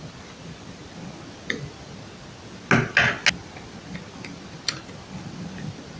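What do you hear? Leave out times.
Light clicks and taps of 3D-printed plastic gearbox parts and their pins being handled and fitted.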